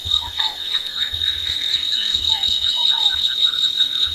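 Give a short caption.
Birds calling in scrubland over a cicada's steady high buzz.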